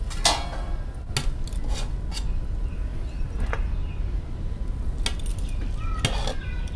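Serving spoon clinking and scraping against a cooking pot and plate as cooked biryani is dished out: a string of sharp clinks, irregular and a second or so apart, over a low steady hum.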